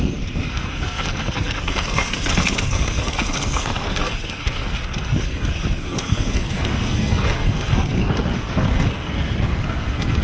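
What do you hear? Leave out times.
Mountain bike riding fast downhill on a dry dirt trail: wind buffeting the camera microphone over a steady low rumble of tyres on dirt, with scattered rattles and ticks from the bike and loose stones.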